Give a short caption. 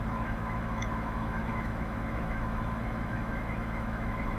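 Steady low hum and hiss of background noise, with several faint steady tones and a few faint ticks.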